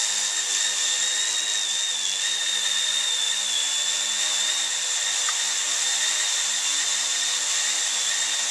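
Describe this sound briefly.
Yuneec H920 hexacopter drone hovering and flying, its six electric motors and propellers giving a loud, steady high whine over a low buzz, the pitch wavering slightly as it holds position.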